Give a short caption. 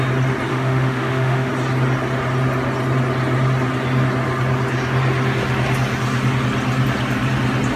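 Reef aquarium equipment running: a steady low hum from the pumps, with water bubbling and trickling over it.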